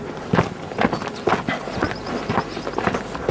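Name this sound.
footsteps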